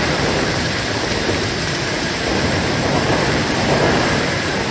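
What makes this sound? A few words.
geyser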